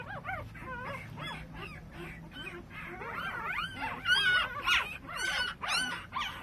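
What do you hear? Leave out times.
Thirteen-day-old mastador puppies crying.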